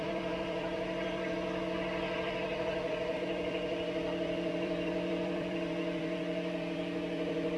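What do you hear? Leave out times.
Rear axle of a 2007 Toyota 4Runner turning under power with the wheels spinning free on a lift: a steady hum of several tones with a slight warble. The owner traces the noise with a stethoscope to the rear differential's carrier bearings rather than the wheel bearings.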